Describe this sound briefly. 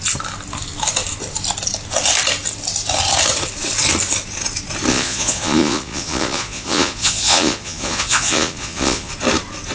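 A person biting and chewing hard ice: a dense, continuous run of crisp crunches and cracks as the chunks break between the teeth.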